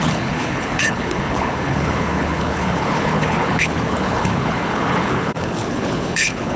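Hotteok frying on an oiled steel flat-top griddle: a steady sizzle, broken three times by short sharp metal clinks as the hotteok press strikes the griddle.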